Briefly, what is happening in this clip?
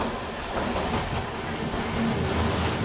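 Hankai Tramway Mo 351-series tram running along its track, heard from inside the car: the whine and growl of its nose-suspended (tsurikake) traction motors, with scattered clicks of the wheels over the rails.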